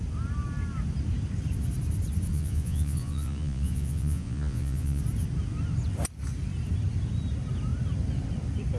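A steady wind rumble on the microphone, with birds chirping, and one sharp click about two-thirds of the way in as a 7-wood strikes a golf ball off the turf.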